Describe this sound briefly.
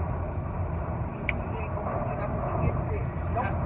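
Steady low rumble of road and engine noise inside a moving car's cabin.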